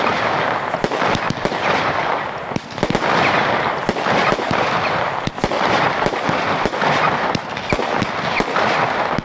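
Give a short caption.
Firestar 'The Embryo' 12-shot consumer fireworks cake firing: shots bursting into a continuous dense crackle, with many sharp cracks throughout.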